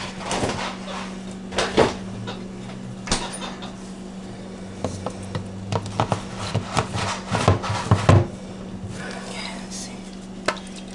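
A plastic Ninja blender cup and its blade lid being handled on a countertop: scattered clicks and knocks as the lid is fitted, the loudest a sharp knock a little past halfway. The blender motor is not running.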